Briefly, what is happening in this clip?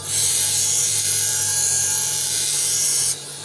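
Large electric grinding wheel running with a steady hum.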